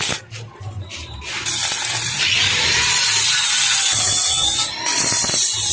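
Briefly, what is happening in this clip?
Stick (arc) welding on stainless steel railing tube: the arc crackles and hisses as the electrode is run along a joint, breaking off and striking again several times.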